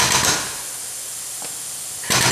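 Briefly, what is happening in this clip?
Pneumatic sheet-metal cutter, a 'pneumatic can opener', hammering rapidly as it cuts through the steel of the outer rear quarter panel.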